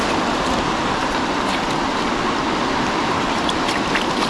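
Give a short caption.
River current rushing steadily past, with scattered small clicks and splashes as a trout is handled in a landing net in the water.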